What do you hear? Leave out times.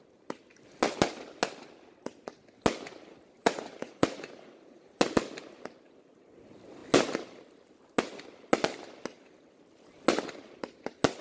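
Aerial fireworks going off in a rapid, irregular series of sharp bangs from launches and bursting shells.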